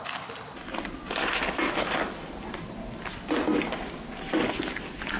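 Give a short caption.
Hens pecking at vegetables and a corn cob in a hanging wire feeder.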